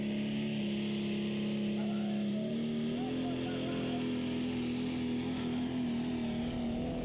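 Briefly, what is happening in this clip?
Prostock pulling tractor's diesel engine revving up under full load on a pull.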